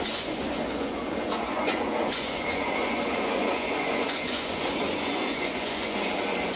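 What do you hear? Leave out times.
Ship-to-shore container crane machinery running, heard from the operator's cab: a steady rattle and rumble from the trolley and hoist as a loaded spreader is carried from the ship's hold out over the quay and lowered, with scattered clicks and faint held whines.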